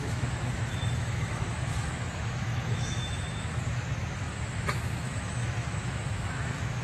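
Steady low rumble of outdoor background noise, with a faint click about four and a half seconds in.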